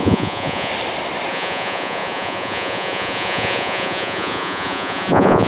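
Strong wind blowing, a steady hiss. About five seconds in, loud gusts hit the microphone with heavy, uneven low buffeting.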